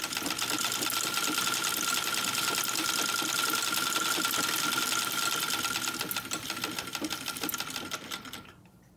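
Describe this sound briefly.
Vintage Singer sewing machine running in two long runs.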